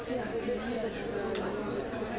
Ottignies-Louvain-la-Neuve, Belgique - Students pause
A pause in the Montesquieu auditoire, students are joking everywhere.